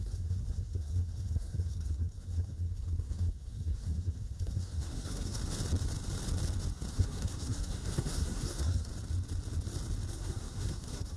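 Motorcycle riding at speed: wind buffeting the camera microphone over the engine and road noise, a heavy low rumble with a hiss on top. It drops to a quieter, lighter rumble near the end.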